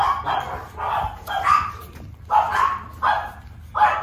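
Pekingese puppies yipping and whimpering as they jostle to nurse, a string of about seven short calls.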